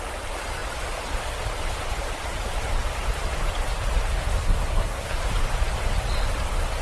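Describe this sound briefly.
Steady rushing of a small river flowing.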